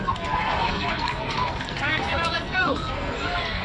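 Several indistinct voices calling and shouting in short bursts from around a youth baseball field, with no clear words.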